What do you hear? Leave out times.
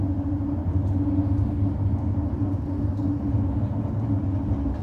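STIB T4000 tram in motion, heard from inside.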